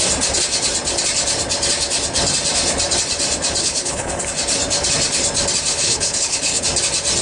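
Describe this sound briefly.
Homemade fixed-chamber round baler running, its steel chamber rollers turning with a dense, rapid mechanical clatter.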